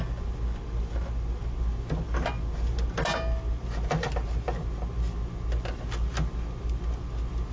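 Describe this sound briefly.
Scattered light clicks and taps of thick insulated #6 wire being pulled and handled inside a metal breaker panel.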